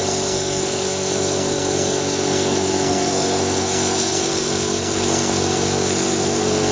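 Electric maize-grinding hammer mill (bharda machine) with its blower and cyclone running steadily: a constant machine hum with a few steady tones over a loud, high hiss of rushing air.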